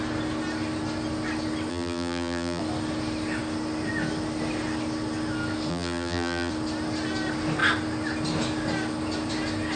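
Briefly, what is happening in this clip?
Outdoor ambience at a swamp: a steady low hum over continuous background noise.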